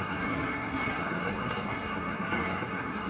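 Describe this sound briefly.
Freight train of container wagons rolling past at close range with a steady rumble and wheel noise.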